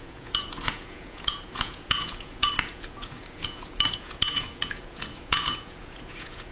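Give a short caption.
Chopsticks clinking against a white ceramic bowl while stirring bitter melon slices into tempura batter.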